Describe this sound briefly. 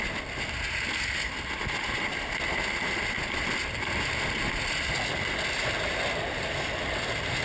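Water rushing and splashing along the hull of a 470 racing dinghy under sail, with wind buffeting the microphone.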